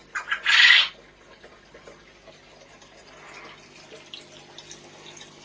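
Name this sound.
pouring water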